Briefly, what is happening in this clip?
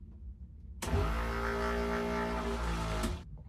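Boat's electric wash-down pump switched on.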